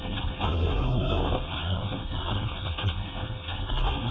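Loud hailstorm: wind and heavy rain with scattered hard hits of hail, picked up by a security camera's microphone with heavy low wind buffeting.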